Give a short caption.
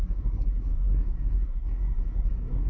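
Car driving.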